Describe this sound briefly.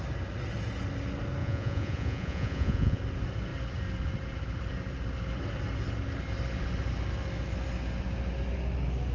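Heavy diesel engine of earthmoving machinery working under load, swelling and easing in two long cycles.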